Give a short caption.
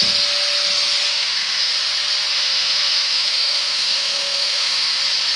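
4-inch angle grinder fitted with a flap sanding disc, running at a steady high whine with a hiss while it sands a plywood corner round.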